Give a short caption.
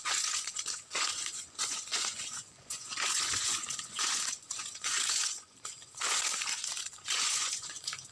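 Footsteps crunching through a thick layer of dry fallen leaves, one crunch with each step at a walking pace.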